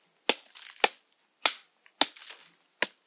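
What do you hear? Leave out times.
Long-handled metal hoe blade chopping into hard, dry, stony earth, breaking it up into clods.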